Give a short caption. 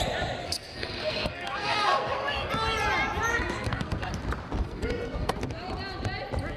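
Basketballs bouncing on a hardwood court, with many sharp clicks and sneakers squeaking as players run and cut, and players' voices calling out.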